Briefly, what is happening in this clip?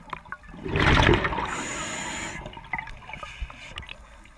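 A scuba diver breathing through a regulator underwater.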